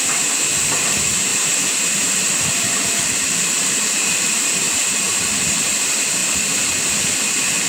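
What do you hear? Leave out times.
Large sawmill band saw running and ripping lengthwise through a raw log: a steady high hiss.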